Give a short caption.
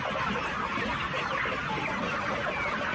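A large flock of 40-day-old chickens calling all at once: a steady din of many overlapping voices.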